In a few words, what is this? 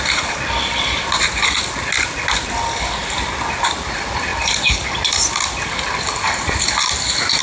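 slime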